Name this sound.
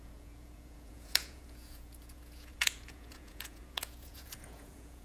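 tweezers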